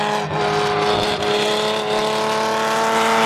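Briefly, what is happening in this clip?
Engines of historic late-1950s sports racing cars at speed, more than one note at once.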